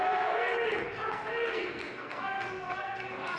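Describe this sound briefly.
A basketball bouncing on a hardwood gym court, with players' and spectators' voices calling out in the hall.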